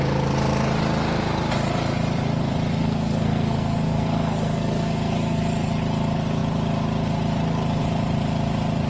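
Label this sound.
engine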